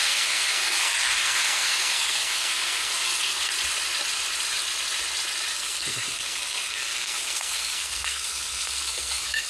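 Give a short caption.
A whole duck sizzling as it fries in a wok, with sharp clicks and scrapes of a metal spatula against the pan now and then.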